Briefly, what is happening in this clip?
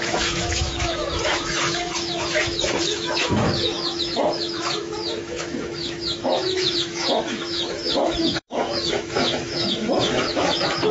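Chickens clucking and peeping: a long run of short, high, falling peeps over a faint steady hum, with scattered clicks from hands working raw fish.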